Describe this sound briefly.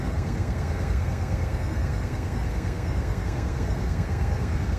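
Diesel locomotive idling with a steady low rumble.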